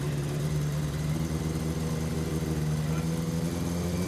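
Suzuki superbike's four-cylinder engine running steadily, its pitch creeping up slightly.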